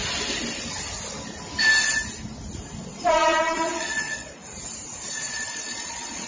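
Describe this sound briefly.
Duronto Express coaches hauled by a WAP-7 electric locomotive rolling slowly in to stop at a platform.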